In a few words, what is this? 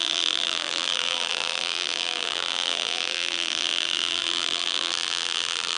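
power sander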